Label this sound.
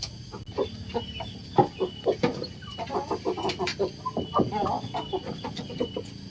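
chicken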